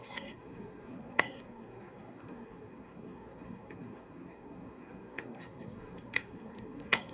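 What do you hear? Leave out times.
Spoon and fork clinking and scraping on a plate every so often: scattered sharp clicks.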